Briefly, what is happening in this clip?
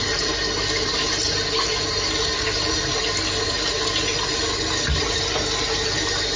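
Water running steadily from a kitchen tap into a sink, with small scattered clicks and knocks of things being handled under the stream.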